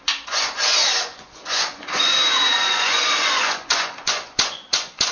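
Cordless drill driving screws into a drywall patch. The trigger is pulled in short runs, then held for about a second and a half with a steady high motor whine. Near the end come six or so quick blips as a screw is seated.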